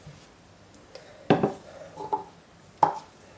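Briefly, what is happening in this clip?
A few light knocks and clatters of plastic kitchenware: a silicone spatula tapping against a plastic bowl and plastic jugs being set down on a wooden worktop, with quiet gaps between.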